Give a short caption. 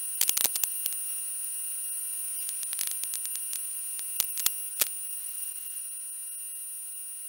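Steady high-pitched whine over hiss from the audio channel of a 5.8 GHz analog FPV video link, recorded through the receiver. It is broken by bursts of crackling static.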